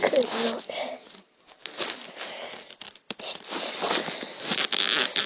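A voice sounds briefly in the first second, then rustling and crackling noise with scattered clicks, and a loud hiss about five seconds in.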